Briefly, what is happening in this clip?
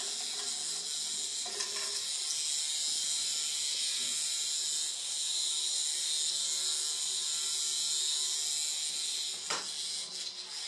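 Hexbug toy's small vibration motor buzzing with a high, hissing rattle as it skitters on tile.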